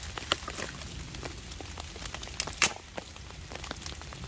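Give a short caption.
Steady rain dripping and pattering on a canvas tarp and wet leaf litter, mixed with the crackle of a small, smoky fire of wet sticks; irregular light ticks throughout.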